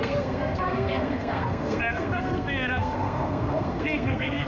Calçadão de Londrina: Apresentação teatral: Praça Willie Davids - Apresentação teatral: Praça Willie Davids / Theatrical presentation: Willie Davids Square
Panorama sonoro: grupo apresentava uma peça teatral, em um sábado no início da tarde, como parte da programação da ação comercial “Londrina Liquida”. As falas dos atores e as músicas cantadas por eles não tinham auxílio de aparelhos amplificadores e, mesmo assim, destacavam-se dentre os sons do local. Ao entorno do grupo, muitas pessoas, dente elas crianças, acompanhavam a apresentação.
Sound panorama: group performed a theatrical play, on a Saturday in the afternoon, as part of the commercial action program "Londrina Liquida". The speeches of the actors and the songs sung by them did not have the aid of amplifying apparatuses and, nevertheless, they stood out among the sounds of the place. Around the group, many people, including children, followed the presentation.
Londrina - PR, Brazil, July 2017